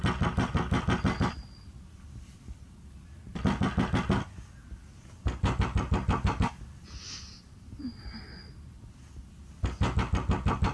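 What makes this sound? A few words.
door knocking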